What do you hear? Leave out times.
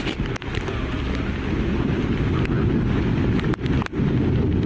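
Thunderstorm wind buffeting the microphone as a loud, steady rushing, with scattered sharp ticks of rain. It dips out briefly a few times.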